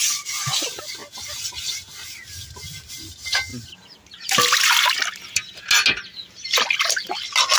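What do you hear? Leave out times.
Metal wok (kadai) being scrubbed by hand with gritty water, a rough rasping scrape in two long stretches. After the scrubbing stops, chickens cluck.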